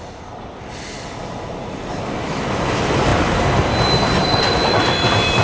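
Subway train pulling into a station, its rumble growing steadily louder as it comes in. A high, thin squeal joins it near the end as it slows to a stop.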